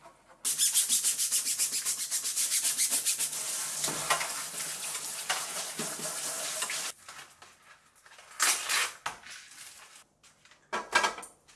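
Stainless steel roasting pan (IKEA KONCIS) being scrubbed by a gloved hand in a steel sink: fast rhythmic rubbing strokes that turn steadier partway through. Then a couple of short clatters as the pan is handled.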